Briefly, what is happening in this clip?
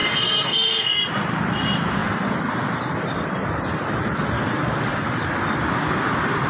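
Freight train of tank wagons crossing a rail bridge: steady rumble and clatter of wheels on the rails, with road traffic passing below.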